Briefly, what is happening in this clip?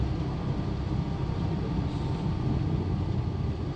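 Cockpit noise of a Cessna Citation Latitude's twin turbofans and airflow, steady on final approach.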